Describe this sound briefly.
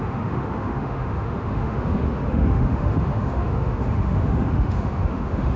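Road traffic rumbling under an elevated highway.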